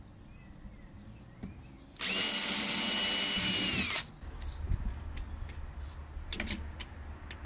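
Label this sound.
drill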